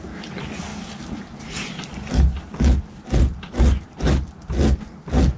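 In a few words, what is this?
fleshing knife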